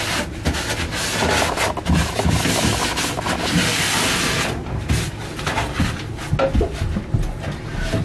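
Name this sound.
power tool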